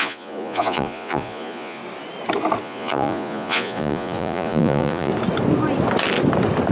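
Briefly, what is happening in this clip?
Air rifles firing on a competition shooting line: a series of sharp shots at irregular intervals, some loud and some fainter.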